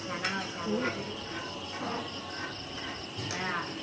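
Night insects chirping in a steady, dense high-pitched chorus, with faint voices beneath.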